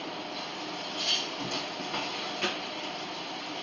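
Kitchen range hood exhaust fan running with a steady whoosh, with a few short clatters over it.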